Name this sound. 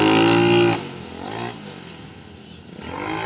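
motorcycle engine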